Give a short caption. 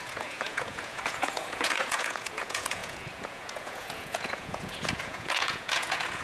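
Skateboard wheels rolling on concrete, with a few sharp clacks of the board hitting the ground.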